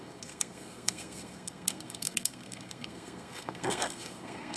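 Plastic parts of a 1/144 HG Zowart Heavy model kit being handled and pressed together: scattered small clicks and taps, a quick cluster of clicks about two seconds in, and a brief rustling scrape near four seconds.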